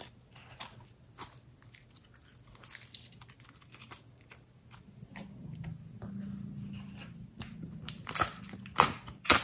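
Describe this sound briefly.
Glossy slime being poked, squeezed and pulled apart by fingers, giving off sharp, irregular pops and clicks in clusters, with a few softer squishing and rustling passages in between.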